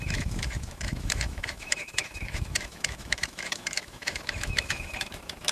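Quick, irregular metallic clicks and ticks as a nut is run off a threaded stud at the battery with a 13 mm deep-well socket turned by hand. A steady low rumble sits under the clicks.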